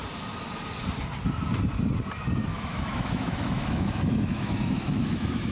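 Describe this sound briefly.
Diesel engine of a loaded Mercedes-Benz Actros 4144 eight-wheel-drive dump truck running under load as the truck drives past and turns.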